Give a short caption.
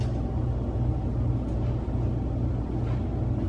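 Steady low mechanical hum, with faint, irregular clicks and ticks over it.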